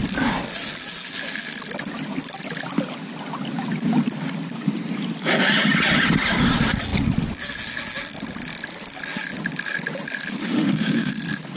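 Spinning fishing reel being cranked by hand, its gears whirring with uneven ratcheting clicks.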